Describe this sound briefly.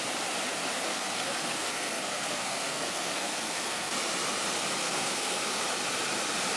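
Mountain stream and waterfall rushing and splashing over rocks in a steady roar of water. The tone of the water changes abruptly a few times as the view switches from one cascade to another.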